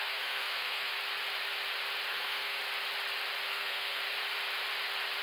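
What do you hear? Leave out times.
Steady rushing noise on the flight deck of an Airbus A321neo climbing at high speed, mostly air flowing past the cockpit.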